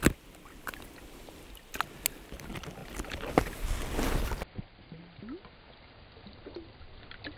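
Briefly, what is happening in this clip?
Water splashing and sloshing close to the microphone as a caught pike is handled and released into the river. A few sharp knocks come from the handling.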